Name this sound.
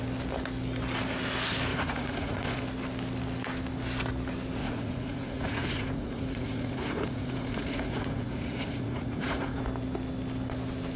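powder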